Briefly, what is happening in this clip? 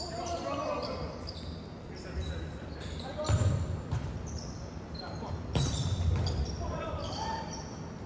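Volleyball game in a large gym: the ball being hit and bouncing on the hardwood floor, with players shouting and calling to each other, everything ringing in the hall.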